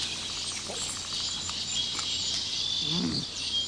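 Nature ambience of insects and birds chirping, a steady high chirring, with a short low rising-and-falling call about three seconds in.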